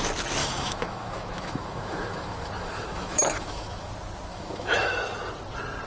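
Small metal parts being handled at a fuel rail as a fuel injector and its retaining clip are fitted: a short rustle, then one sharp metallic click about three seconds in.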